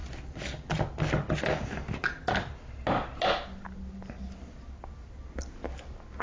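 Short plastic clicks and knocks of a personal blender cup being handled as its blade base is twisted off, with two sharper knocks about two and a half seconds in. After that only a few faint ticks.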